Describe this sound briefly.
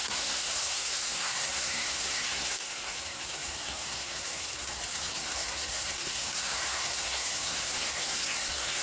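Cooking in a pan over the fire.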